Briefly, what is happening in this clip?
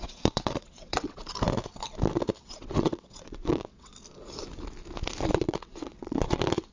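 Ice being bitten and chewed close to the microphone: a string of sharp, irregular crunches with chewing between them.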